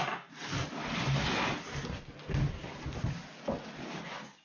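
A large cardboard shipping box being opened by hand: about two seconds of cardboard rustling and scraping, then a few knocks of the flaps, the loudest about two and a half seconds in.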